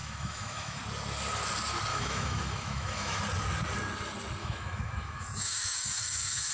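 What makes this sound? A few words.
air valve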